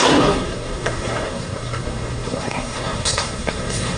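A loud rustling burst of the camera being handled right at the start, then a few faint scattered clicks and shuffles over a steady low hum of room noise.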